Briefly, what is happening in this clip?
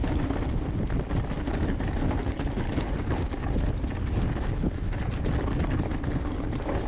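Mountain bike descending a singletrack covered in fallen leaves: the tyres roll steadily through leaves and dirt, with wind buffeting the camera microphone.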